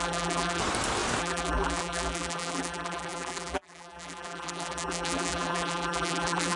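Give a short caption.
Heavy rain falling steadily, with single drops ticking sharply through the hiss.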